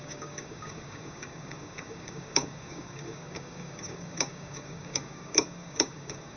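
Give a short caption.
Light, irregular clicking and ticking of thread being wrapped onto a fly hook held in a tying vise.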